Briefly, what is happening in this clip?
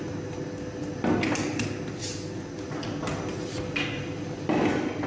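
Irregular knocks and clatters of bakers' wooden peels and long metal oven tools at a sangak bread oven, over a steady hum.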